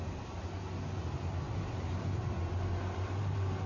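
Small boat's engine running steadily, a low drone.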